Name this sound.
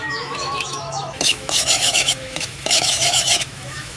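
wok stirring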